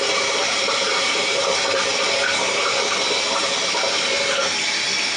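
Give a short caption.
Water running from a tap into a bathroom sink, with splashing as a person rinses their face under it.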